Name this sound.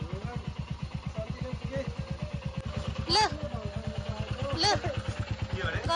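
motorcycle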